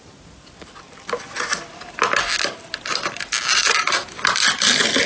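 Thin plastic crinkling and tearing as a snack is unwrapped: a clear plastic bag rustling and a yogurt cup's lid being peeled back. Quick, irregular crackling strokes begin about one and a half seconds in, after a near-quiet start.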